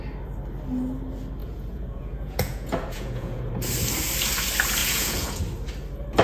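Kitchen tap water running into a sink for about two and a half seconds, starting about four seconds in. A few sharp knocks, the loudest just after the water stops.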